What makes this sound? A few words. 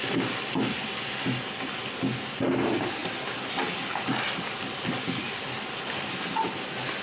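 deep frying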